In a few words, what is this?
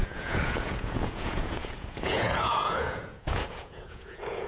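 human groan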